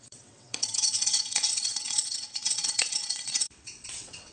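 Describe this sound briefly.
Milk pouring faintly into a glass mug of iced tea.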